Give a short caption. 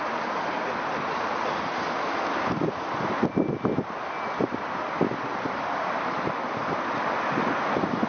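Road traffic going by slowly: the boxer-twin engines of police BMW R1200RT motorcycles and a coach passing close.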